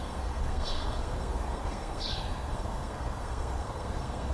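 Birds chirping in short high calls about four times, over a steady low background rumble.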